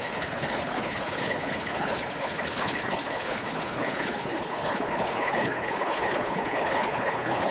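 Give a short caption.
A pair of ALCO RS3 diesel locomotives standing with their engines idling, a loud, steady diesel running sound.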